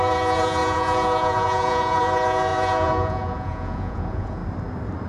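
Union Pacific diesel locomotive's multi-chime air horn sounding one long blast of about three seconds from a train still out of sight, then dying away, with a steady low rumble underneath.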